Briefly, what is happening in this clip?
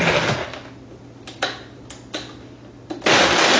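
A few knocks as the blender lid is pressed onto the jar.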